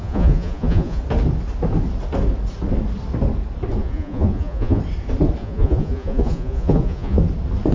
Kapellbrücke, Luzern, Schweiz - Kapellbrücke
Schritte, Holz, Stimmen
August 1998
Kapellbrücke, Luzern, Switzerland